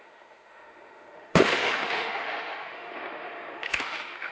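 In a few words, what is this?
fireworks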